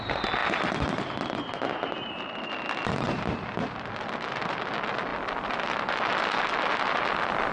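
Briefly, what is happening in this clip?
Star mine fireworks barrage: a rapid string of sharp shell bursts with several falling whistles over them.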